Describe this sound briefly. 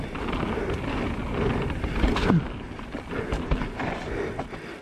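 Mountain bike rolling fast down a rough trail: tyre noise on dirt and rock, with the bike knocking and rattling over bumps.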